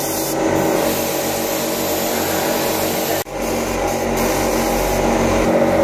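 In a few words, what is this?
airbrush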